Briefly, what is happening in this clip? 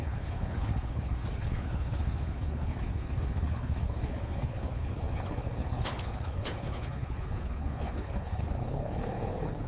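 Motorcycle engine running at low speed, heard from a camera mounted on the bike.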